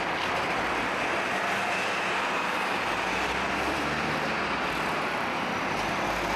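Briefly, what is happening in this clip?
Steady city street traffic: cars, vans and a box truck driving over cobblestones, engine and tyre noise blending together.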